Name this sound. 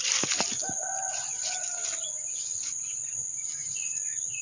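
birds and insects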